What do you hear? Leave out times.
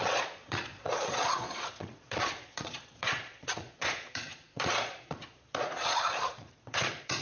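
A spoon scraping and knocking against an aluminium saucepan while stirring thick choux dough of flour, water and butter as it cooks on the stove.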